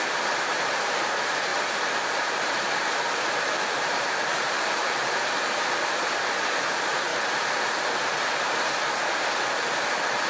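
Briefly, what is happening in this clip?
Steady, loud rushing noise of heavy rain and fast-flowing muddy water.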